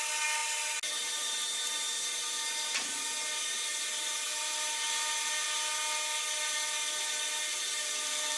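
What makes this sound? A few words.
machine hum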